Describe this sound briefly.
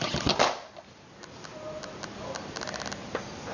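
Plastic DVD cases being handled on a floor: a quick run of sharp clacks and knocks.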